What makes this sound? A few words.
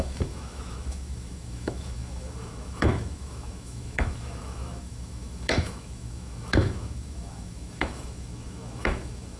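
knife chopping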